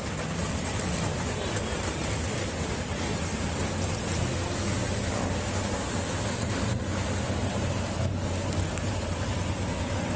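Engines of several vintage-coupe jalopy race cars running at speed around the track, a loud steady engine noise from the field with no breaks.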